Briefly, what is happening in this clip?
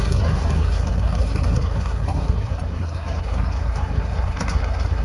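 Massey Ferguson MF 30 industrial tractor engine running steadily while its Farmi 501 winch drags a heavy log uphill. Three short, louder snaps come from the log dragging through brush and branches.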